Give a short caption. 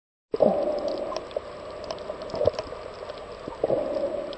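Underwater sound through a camera's microphone.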